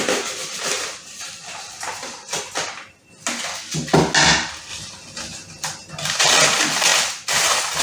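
Paper and foil wrappers crinkling and rustling as bars of dark chocolate are unwrapped by hand, in irregular spurts that grow busier near the end, with a brief knock about three and a half seconds in.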